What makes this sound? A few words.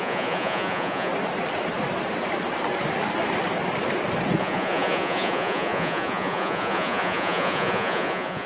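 water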